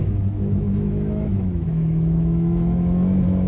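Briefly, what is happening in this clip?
Car engine heard from inside the cabin while driving.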